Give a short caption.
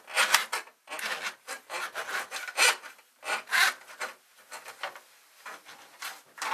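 Hand-crank drum drain auger being worked.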